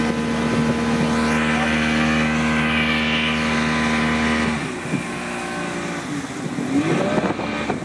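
Motorboat engine towing a banana boat, running with a steady drone, then dropping away suddenly about halfway through as the boat slows.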